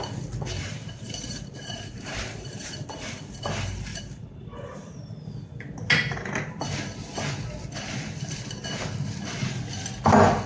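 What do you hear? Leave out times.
Crisp fried boondi, peanuts and curry leaves tossed by hand in a glass bowl: dry rustling with light clicks against the glass.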